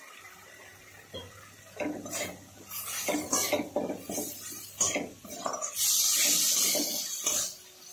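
A metal spatula scraping and stirring spiced masala around a kadai, in repeated strokes starting about one and a half seconds in. The longest, loudest scrape comes about five and a half seconds in. The masala is being stir-fried (koshano) before the fried fish heads go in.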